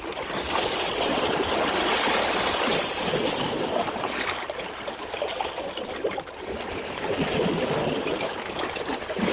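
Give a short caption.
Water running in a stream, a continuous rushing and trickling that swells and eases.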